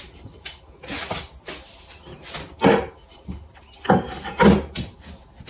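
Aluminum bat insert being handled and set down into its mother bat on the pottery wheel: a few sharp knocks, the loudest about halfway through, followed near the end by hands rubbing across the plate.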